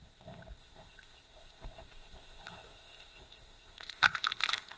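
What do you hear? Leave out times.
Muffled underwater sound of sea water moving around a waterproof action camera.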